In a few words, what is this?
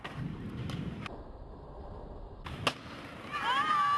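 skateboard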